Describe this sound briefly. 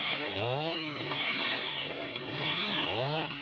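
Husqvarna 3120 XP, a big two-stroke chainsaw, running at full throttle as it cuts through rain tree (trembesi) logs.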